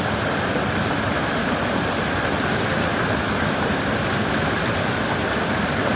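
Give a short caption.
Creek water rushing over rocky rapids below a waterfall, a steady rushing noise.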